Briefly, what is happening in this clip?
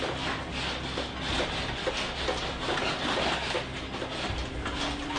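The inside of a stopped bus rattling and clattering continuously, its fittings and windows knocking as the bus is shaken by an earthquake, over a low engine hum.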